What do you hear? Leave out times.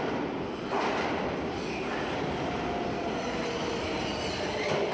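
R143 subway train pulling into an underground station: rumble and clattering wheels over the rail joints, with a whine that drops in pitch as it slows.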